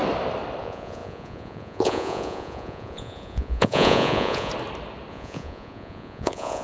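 Honor guard's drill in the changing of the guard: four sharp strikes on the marble floor, about every two and a half seconds, each ringing out in a long echo through the stone hall.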